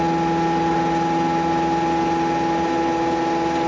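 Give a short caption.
Shapeoko Pro CNC router's stepper motors whining as the machine moves the router through its BitSetter tool-measuring sequence.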